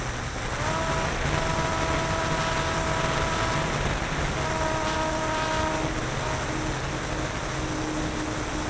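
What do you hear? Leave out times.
Onboard sound of a Parkzone Spitfire Mk IX electric RC model: the propeller and electric motor give a whine that steps down in pitch as the throttle is eased, under loud wind rush.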